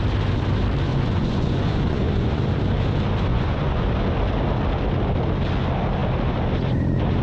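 Wind buffeting the microphone at road speed, with a BMW R nineT Pure's boxer-twin engine running steadily underneath.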